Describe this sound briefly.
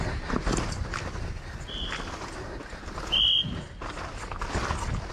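Downhill mountain bike ridden fast over loose dirt, heard from a helmet camera: wind rushing over the microphone, tyres scrubbing the ground and the bike's chain and frame rattling with constant knocks. Two short shrill whistle blasts cut through.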